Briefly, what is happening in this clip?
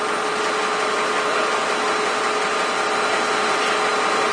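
Web-fed offset printing press running at speed.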